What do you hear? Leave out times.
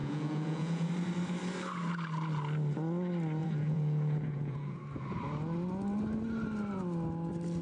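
Suzuki Swift rally car's engine revving hard, its pitch climbing and dropping again and again through gear changes and corners, with tyres squealing at times.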